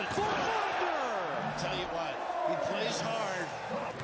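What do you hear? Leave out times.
Basketball game broadcast playing at low level: a basketball dribbled on a hardwood court, with commentators talking over it.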